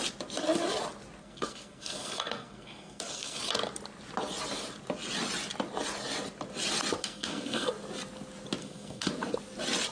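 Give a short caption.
Long metal spatula scraping and knocking against a large aluminium pot while thick strawberry-semolina halwa is stirred: irregular scraping strokes with sharp clicks between them.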